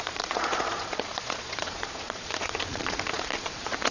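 Rain falling on a camping tarp overhead: a steady hiss with many irregular, sharp drop strikes on the tarp.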